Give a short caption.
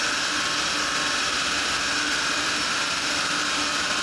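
Large dyno-cell cooling fan running, a loud steady blowing whir with a constant hum that never changes pitch.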